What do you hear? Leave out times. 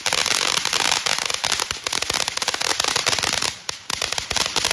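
TNT Neon Force firework fountain going off: a dense, rapid crackle of popping stars over the hiss of the spark spray.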